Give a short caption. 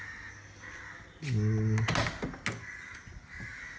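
Driver's door of a Hindustan Ambassador being opened: a short low creak, falling slightly in pitch.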